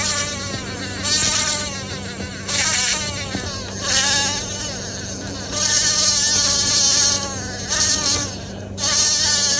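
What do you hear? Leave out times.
A large metallic-green blowfly buzzing in broken bursts, its pitch wavering up and down, as it struggles in the grip of a small spider.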